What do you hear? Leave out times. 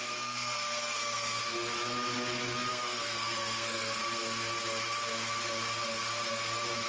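Air-powered orbital sander running against a bus's painted sheet-metal side panel: a steady high whine with a hiss of air.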